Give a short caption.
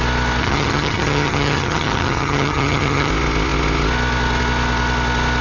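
Gas engine of a Country Line 32-ton log splitter running steadily.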